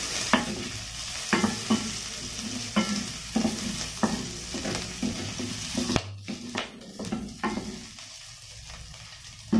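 Pork strips, onion, ginger and garlic sizzling in oil in a stainless steel pot while a wooden spoon stirs them, with frequent scrapes and taps of the spoon against the pot. The sizzle drops away sharply about six seconds in, leaving a few fainter spoon strokes.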